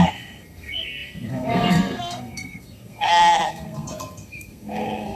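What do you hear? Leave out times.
Livestock bleating.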